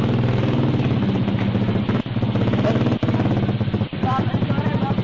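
A small engine running loud and steady close by, with a fast, even pulse. Voices come in briefly near the end.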